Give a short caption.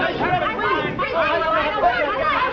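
Several people talking over one another at once, an overlapping clamour of voices with no single speaker standing out.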